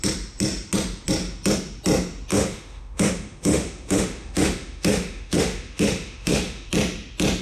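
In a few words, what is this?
hammer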